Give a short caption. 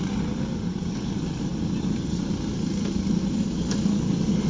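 Pack of racing karts running around a dirt oval at some distance, their small engines blending into a steady drone.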